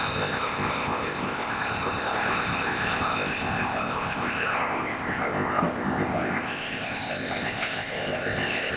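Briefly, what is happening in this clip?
Hand-held gas torch burning with a steady hiss as its flame heat-colours a polished titanium knife handle scale.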